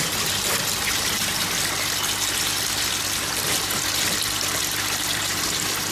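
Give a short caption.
Steady trickle of running water in an aquaponics setup, with a faint low steady hum underneath.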